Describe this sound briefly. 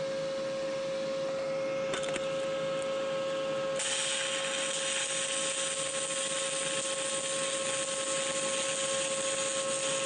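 Stick-welding arc burning an ESAB OK 48.00 7018 low-hydrogen rod in an open root pass: a steady hiss over a constant high hum.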